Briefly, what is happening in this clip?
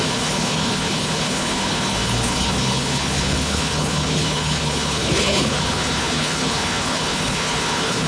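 3D printer's NEMA 23 stepper motors driving high-helix Igus lead screws (50 mm lead) as the print head moves, making a steady motor whine.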